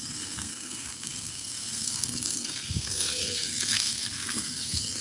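Steady hiss and sizzle of water from a garden hose landing on a burning pile of cardboard and its embers, as the fire is put out.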